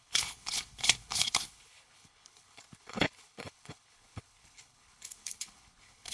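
Small metal hex nuts being unscrewed by hand from the potentiometer shafts of a vintage 8-track car stereo and set down on a wooden table: a few quick clicks and scrapes in the first two seconds, then another short cluster of clicks near the end.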